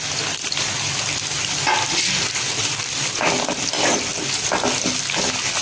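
Shallots, garlic cloves and curry leaves sizzling in hot oil in a non-stick kadai, with a steady hiss. They are stirred, with a dozen or so short scrapes and knocks against the pan from about one and a half seconds in.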